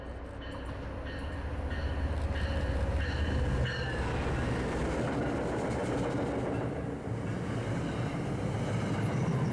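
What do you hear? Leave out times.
MBTA commuter rail train, a diesel locomotive with bilevel coaches, passing at speed.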